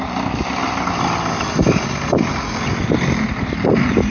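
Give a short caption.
Engine of a large radio-controlled Extreme Flight Bushmaster model plane.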